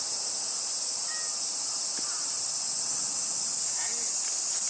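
Steady, high-pitched chorus of insects, with a few faint short chirps over it.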